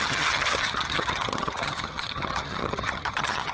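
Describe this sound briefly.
Thin, clear lake ice crackling under load: a dense, continuous run of sharp clicks and snaps that swells and eases without stopping.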